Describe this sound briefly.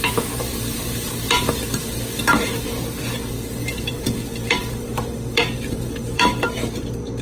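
Onions, peppers and jalapeños sizzling in a square copper-coloured skillet while a wooden spatula stirs them, with about eight scattered knocks and scrapes of the spatula against the pan.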